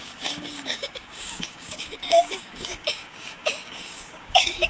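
Toddler fussing: short whiny cries with gliding, wavering pitch, broken up by a few sharp clicks and knocks of handling close to the microphone.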